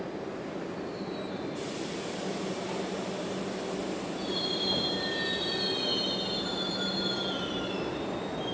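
New York City Subway 3 train of stainless-steel R62 cars moving through the station with a steady rumble. A hiss starts suddenly about one and a half seconds in, and the wheels squeal in several high, slightly falling tones through the middle of the passage.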